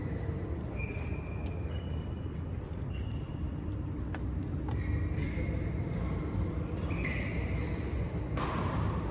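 Badminton rally in a large hall: shoes squeaking on the court mat and racket hits on the shuttlecock, with one louder burst near the end, over a steady low hum.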